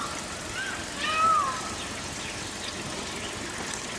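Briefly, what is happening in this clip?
Forest birds calling.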